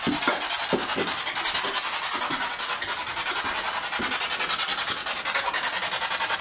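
Handling noise: fabric steadily rubbing over the handheld camera's microphone as its holder hurries, with a few soft thumps near the start.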